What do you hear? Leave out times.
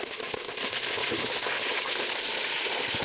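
Raw chicken pieces going into hot cooking oil in a steel pot, the oil sizzling and crackling.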